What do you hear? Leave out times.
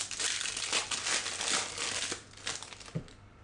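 Foil wrapper of a baseball card pack crinkling and tearing as it is ripped open and handled.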